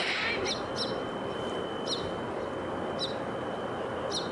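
A small bird chirping: five short, high, falling chirps spaced irregularly, over a steady background hiss of outdoor ambience with a faint high steady tone. A brief harsh noise just after the start is the loudest sound.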